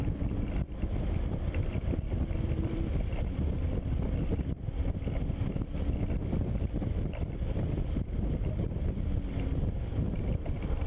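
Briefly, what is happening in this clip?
2013 Hyundai Genesis Coupe 3.8 R-Spec's V6 engine heard from inside the cabin at track speed over heavy road and wind rumble.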